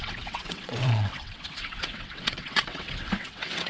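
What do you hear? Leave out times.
Hands groping and squelching through shallow muddy water.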